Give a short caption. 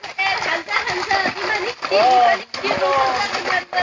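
Voices talking and calling out, mixed with water being splashed and sloshed as cattle are bathed in shallow water.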